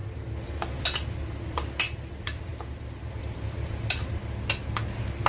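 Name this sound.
spoon and bowl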